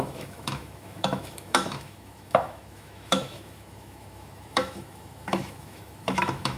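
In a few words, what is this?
stirring spatula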